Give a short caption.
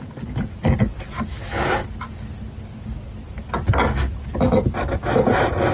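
Felt tip of a Sharpie permanent marker drawn across paper.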